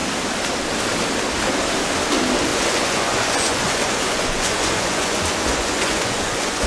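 Pool water splashing and churning as water polo players swim and wrestle for position, a steady rush of noise.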